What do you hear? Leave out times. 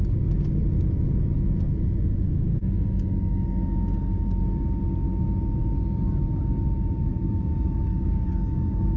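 Jet airliner's engines at takeoff power, heard inside the cabin over the wing: a loud, steady low rumble with a thin whine above it, through the takeoff and climb.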